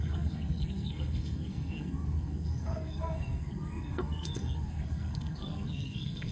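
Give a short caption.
Small birds chirping steadily in the background.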